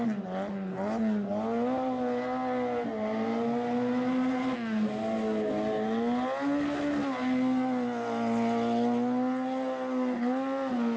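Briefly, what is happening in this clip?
Autobianchi A112 Abarth 70HP's small four-cylinder engine revving hard through a gymkhana course. Its pitch rises and falls over and over as the driver accelerates and lifts between the cones, dipping sharply several times.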